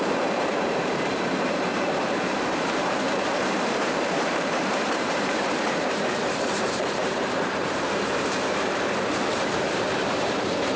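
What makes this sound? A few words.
freight train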